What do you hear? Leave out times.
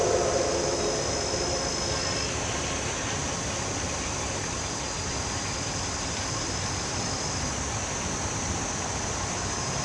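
Field insects chirring: a steady high, thin trill.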